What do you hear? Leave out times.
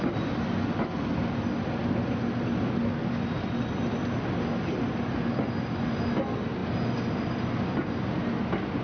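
Type 923 Doctor Yellow Shinkansen inspection train rolling slowly over a level crossing, a steady rumble with its wheels squealing on and off in thin high tones.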